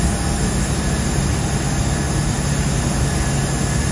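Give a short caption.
Panasonic FSV-EX VRF outdoor units running steadily in heat mode: an even rush of fan noise over a constant low hum.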